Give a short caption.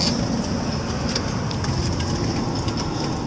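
Steady low engine and road rumble heard inside the cab of a moving Ford E-350 van, with scattered light rattles and clicks.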